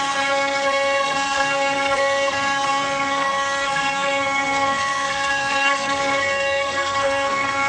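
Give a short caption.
CNC router spindle running at speed with a steady high whine while its bit carves into a wooden cutting board.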